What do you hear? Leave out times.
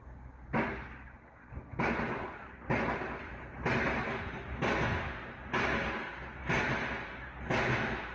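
A passing train's wheels clacking over a track joint.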